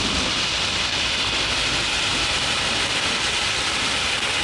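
Potassium nitrate and sugar smoke mixture burning in a foil-wrapped cap, giving a steady, rain-like hiss with a couple of faint pops near the end.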